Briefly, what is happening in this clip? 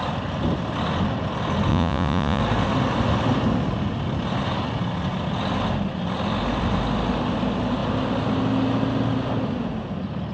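2006 Kenworth T800 truck tractor's diesel engine pulling away.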